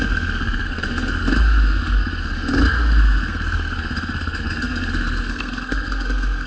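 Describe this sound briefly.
Dirt bike engines running slowly, with a few short throttle blips.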